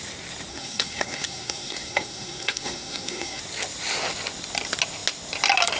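Mora Garberg knife scraping and notching a wooden baton to mark it, among scattered sharp pops and cracks from a small wood campfire.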